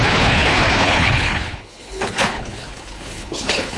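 Steady outdoor noise of wind and distant traffic with a deep rumble, cutting off suddenly a little under two seconds in. A quieter room follows, with one sharp click and a few fainter knocks.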